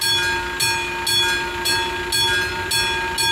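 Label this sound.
crossing bell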